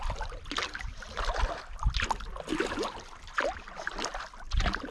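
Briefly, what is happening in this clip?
Water sloshing and splashing irregularly around a sea kayak on the lake, with scattered sharp splashes.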